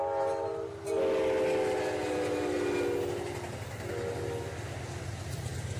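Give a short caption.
Amtrak passenger train led by NPCU cab car 90224 sounding its air horn in several long and short blasts, growing louder as it approaches. Its pitch drops a little as it comes level, and the rumble of the train passing close takes over.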